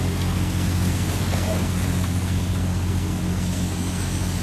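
A fishing boat's engine running with a steady low hum, under the rushing splash of sea water pouring off a brail net of thrashing yellowtail as it is hoisted from the seine.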